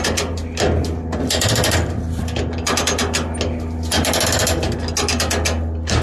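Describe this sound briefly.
Ratchet tie-down being cranked tight in repeated short bursts of rapid clicking, over a steady idling engine.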